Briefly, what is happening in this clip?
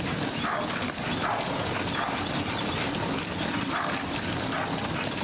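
Dog treadmill running steadily under a trotting bulldog, a constant mechanical rumble with light clicking. Short dog yelps come in several brief clusters over it.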